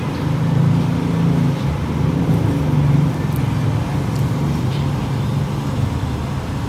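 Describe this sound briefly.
Steady low background rumble.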